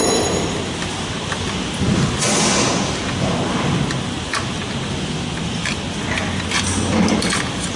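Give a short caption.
Irregular metallic clinks and rattles of hand tools and a steel timing chain being unbolted and worked off the front of a diesel engine.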